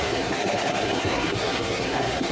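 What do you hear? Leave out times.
Steady mechanical rumble and hum of running machinery.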